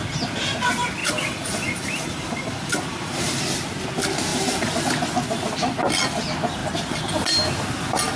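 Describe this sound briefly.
A cleaver chopping on a thick wooden chopping board, cutting herbs and star gooseberries.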